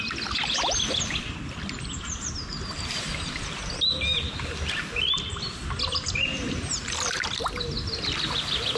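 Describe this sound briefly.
Small birds singing and chirping along the riverbank, with the splash and drip of a canoe paddle in the water and a steady low rumble underneath.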